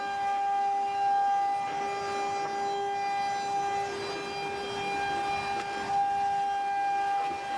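CNC router spindle running at speed and routing grooves into an MDF door panel: a steady high whine over the rushing noise of the cut.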